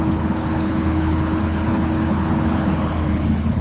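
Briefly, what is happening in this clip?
Diesel engine of a Kubota SVL75 compact track loader running steadily as it carries logs in its grapple, with sharp knocks and cracks of wood now and then.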